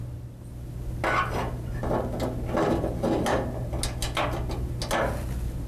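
Metal gas-cooktop burner bases and caps clinking and clicking as they are set into place by hand: a string of sharp clicks starting about a second in.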